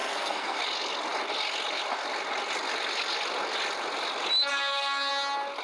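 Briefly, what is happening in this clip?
Diesel-hauled train running steadily, heard from beside the carriage side.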